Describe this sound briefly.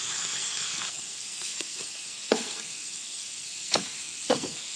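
A dense, high-pitched chorus of forest insects with rapid pulsing calls.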